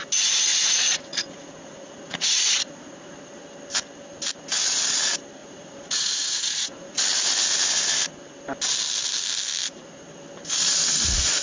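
A wire-feed welder arcing on steel tube in a string of short welds. It makes about ten bursts of steady hiss, each from under a second to just over a second long, with brief pauses between.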